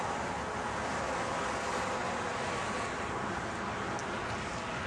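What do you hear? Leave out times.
Steady road traffic noise.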